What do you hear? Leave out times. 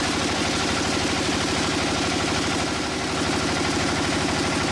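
Band sawmill running steadily, its blade sawing through a teak log.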